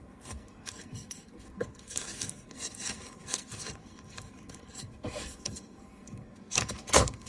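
Wooden spatula breaking through the flaky baked pie crust of a peach cobbler in a glass dish: faint crackling and rubbing, with a couple of louder short scrapes near the end.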